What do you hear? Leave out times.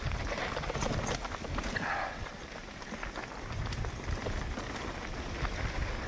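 Mountain bike riding fast down a rough trail: tyres rolling over dirt and roots, the bike rattling over bumps, with wind rushing over the microphone.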